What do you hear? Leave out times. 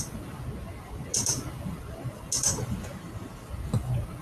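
Computer mouse button clicks.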